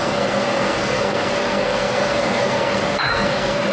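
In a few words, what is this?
mallet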